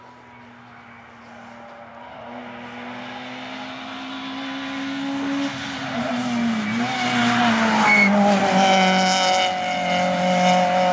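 Rally car engine approaching at racing speed, growing louder, its note dipping briefly about halfway as it changes gear, then running loud and held high for several seconds before falling back as the car passes.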